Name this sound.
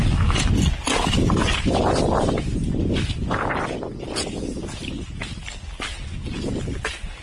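footsteps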